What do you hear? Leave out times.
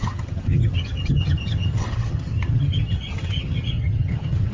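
Small birds chirping: three short runs of quick, evenly repeated high notes, over a steady low rumble. Two low thumps.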